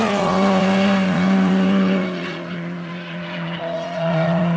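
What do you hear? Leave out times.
Renault Clio rally car engine revving hard at racing speed, its pitch repeatedly climbing and dropping as it shifts gear and brakes for corners. The sound changes abruptly a few times as one pass gives way to another.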